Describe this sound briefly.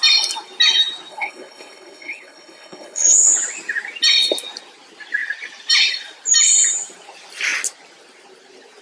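Forest birds calling.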